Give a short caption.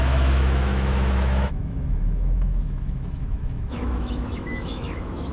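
Car engine and road noise heard while driving at a steady speed, a loud low steady hum.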